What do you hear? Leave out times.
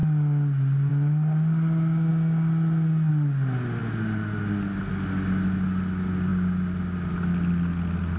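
Electric motor and propeller of a Skyhunter FPV plane running at a steady pitch, heard from the onboard camera.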